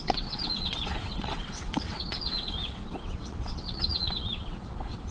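A songbird repeating a short phrase of quick chirps that step down in pitch, about once every two seconds, with a couple of soft taps.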